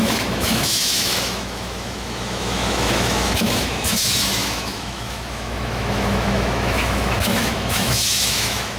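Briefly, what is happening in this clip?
Automatic vertical granule pouch packing machine running: a steady motor hum.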